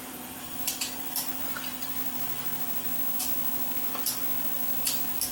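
Computer mouse clicking: about eight short, sharp clicks at irregular intervals over a faint steady hum.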